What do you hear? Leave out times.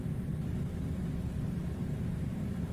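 Air conditioner running: a steady, unbroken low rumble.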